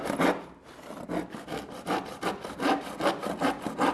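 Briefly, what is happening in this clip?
Handsaw cutting through the wooden side of a cable reel in quick, even back-and-forth strokes.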